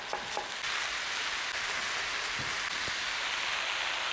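Chef's knife chopping fresh ginger on a wooden cutting board: three quick chops in the first half second, over the steady sizzle of mushrooms and jackfruit frying in a wok. The sizzle carries on alone after the chopping stops.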